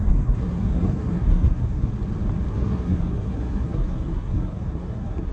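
Road noise inside a car's cabin, driving on a wet highway in heavy rain: a steady low rumble of tyres on the wet road and the engine, with rain and spray on the windshield.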